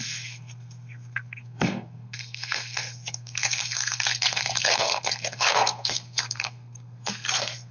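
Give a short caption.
Foil trading-card pack wrappers being torn open and crinkled by hand.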